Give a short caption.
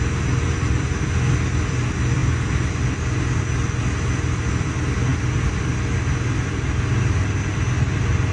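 Steady low mechanical hum with a faint high whine, unchanging throughout, typical of air conditioning or other room machinery running.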